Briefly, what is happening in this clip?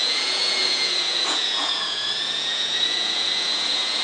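Coaxial electric RC helicopter's motors and rotors whining in flight, the pitch wavering up and down with throttle.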